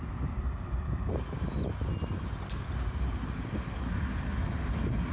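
Norfolk Southern diesel freight locomotives approaching, a steady low rumble of engines and wheels on rail.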